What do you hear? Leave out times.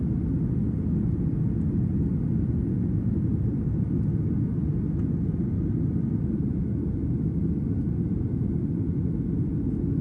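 Steady cabin roar inside a Boeing 737-800 climbing after takeoff: its CFM56-7B jet engines and the airflow heard from a window seat, a low even rumble with no change throughout.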